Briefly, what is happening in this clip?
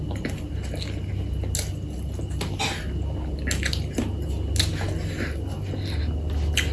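Close-miked chewing of peeled boiled egg, with scattered soft wet mouth clicks and smacks.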